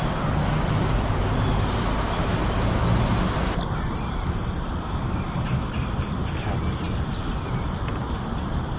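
Steady low outdoor background rumble with no distinct events; the higher hiss drops slightly about three and a half seconds in.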